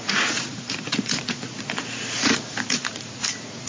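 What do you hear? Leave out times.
Irregular clicks, knocks and rustling of small Amtrak Acela model train cars being picked up, moved and set down by hand on carpet, with a faint steady low hum underneath.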